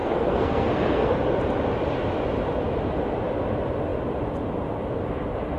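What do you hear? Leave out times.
A Boeing 787-9 twin-engine jet airliner passing low on final approach.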